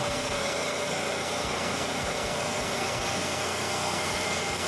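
Off-road race car engines running steadily, a continuous mechanical drone without distinct revs.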